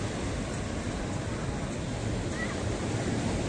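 Ocean surf breaking and washing up on a sandy beach: a steady, unbroken rush of waves.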